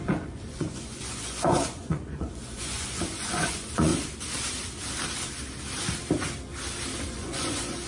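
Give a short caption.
Thin plastic bags rustling and crinkling as raw meat is bagged and the bag is twisted shut. A few sharp knocks as things are set down on the counter.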